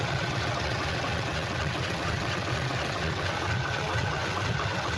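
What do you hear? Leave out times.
Freshly rebuilt Mitsubishi Fuso D16 diesel engine idling steadily while it runs in after the rebuild.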